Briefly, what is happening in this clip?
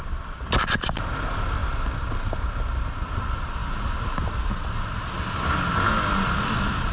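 Yamaha R15 V4's 155 cc single-cylinder engine running steadily at low road speed, with wind rush on the bike-mounted camera.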